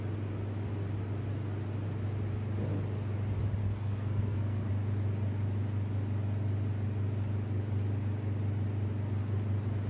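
Steady low electrical hum of laboratory equipment, even and unbroken.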